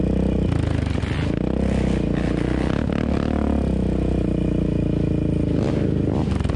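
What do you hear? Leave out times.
Sport ATV engine, the single-cylinder Yamaha Raptor 700R, revving and running hard on a rough, muddy trail, with the quad clattering and scraping over the ground.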